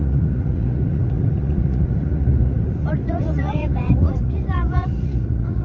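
Steady low rumble of a car driving, heard from inside the cabin, with a child talking over it about halfway through.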